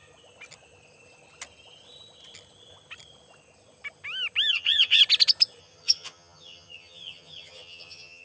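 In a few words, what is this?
babbler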